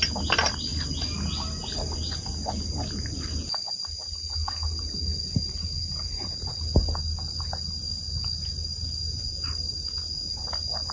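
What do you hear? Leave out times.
Steady high-pitched buzz of insects, with scattered faint clicks and taps from a monkey eating pieces of boiled bamboo shoot at a table.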